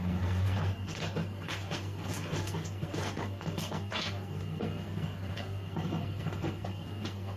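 Fluffy shaving-foam slime being kneaded, squeezed and stretched by hand, giving irregular small clicks and pops of air, a few of them louder, over a steady low hum.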